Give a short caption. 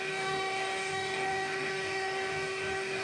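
High-speed spindle of a MillStep PAX6050V2 CNC milling machine running with a steady high whine while an end mill cuts a pocket in a plastic plate. A steady hiss lies under the whine.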